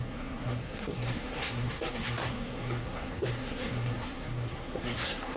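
Handling noise of a person moving close to the microphone and settling in front of it: scattered light clicks and knocks with clothing rustle. Under it runs a low hum that pulses about twice a second.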